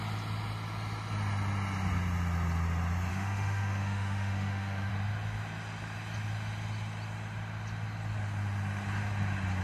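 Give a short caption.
John Deere 3350 tractor's diesel engine working steadily as it pulls a disc harrow through the soil, growing louder as it approaches.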